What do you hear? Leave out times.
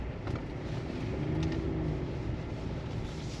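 A vehicle engine running steadily, a low even rumble with no sudden change.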